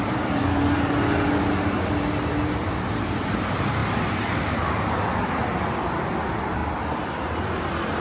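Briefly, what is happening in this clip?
Steady road traffic: car engines running and passing, with tyre noise.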